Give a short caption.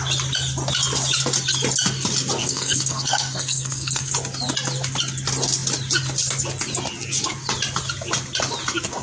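A flock of chickens clucking as they peck grain from a feed bowl, with many quick taps throughout, over a steady high hiss.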